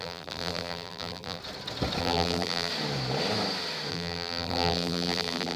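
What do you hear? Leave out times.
2009 Honda CR-V's four-cylinder i-VTEC engine running unevenly, its speed rising and falling over and over.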